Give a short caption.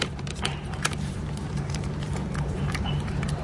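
Small cardboard product box handled and opened by hand: scattered crinkles, scrapes and taps of card and paper.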